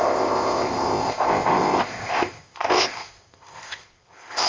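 Copper pipe scraping and rasping against the edges of a hole in the ceiling as it is pushed up through it: one long rasp of about two seconds, then two short, sharp scrapes about a second in from each other near the end.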